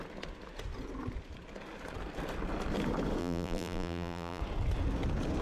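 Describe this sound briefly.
Mountain bike riding over rough trail: wind rushing on the microphone, with the bike rattling and frequent short knocks from the wheels on stones.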